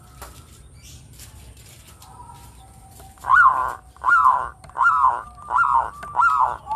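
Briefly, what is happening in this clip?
Zebra dove (perkutut) calling.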